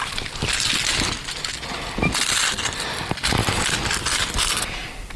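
Irregular rustling and scuffing handling noise, a string of short crackly bursts, as a small perch is swung aboard on the line and handled; it dies away about five seconds in.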